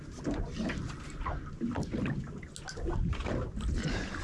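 Small waves slapping against a fishing boat's hull, with scattered irregular knocks and clicks and one sharp knock near the end.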